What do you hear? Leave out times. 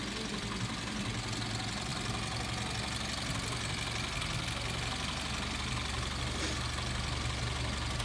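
A machine running steadily with a low, even hum, like an engine at idle.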